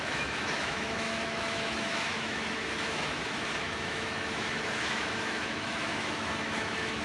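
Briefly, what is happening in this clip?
Automatic horizontal hydraulic cardboard baler running: a steady hydraulic pump hum with whining tones under broad machine noise.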